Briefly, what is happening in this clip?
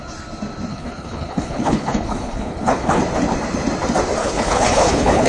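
Red Meitetsu electric train going by on the Mikawa Line.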